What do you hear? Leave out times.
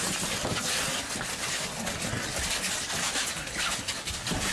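Commotion of a group of people grappling and struggling at close quarters: a dense run of scuffs, knocks and footfalls with no letup.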